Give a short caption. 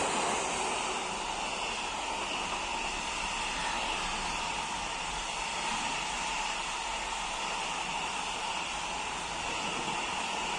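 Container freight train hauled by an electric locomotive passing at speed: a loud steady rumble and clatter of wheels on the rails.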